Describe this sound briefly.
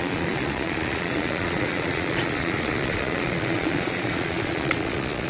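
A small woodland creek running beside the trail: a steady rush of water.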